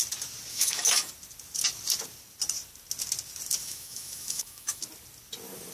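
Hobby knife blade scratching and slicing through cellophane along the edge of a foamboard frame on a cutting mat: a run of short, irregular scratchy strokes, the sharpest about half a second in.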